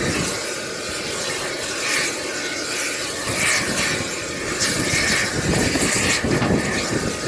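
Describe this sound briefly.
Thermite rail-welding gear at work at a rail joint: a steady roaring hiss of running machinery.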